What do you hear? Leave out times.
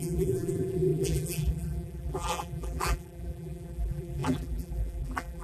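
A few faint, sharp clicks and taps as a small die-cast car is handled and set down on a diorama surface.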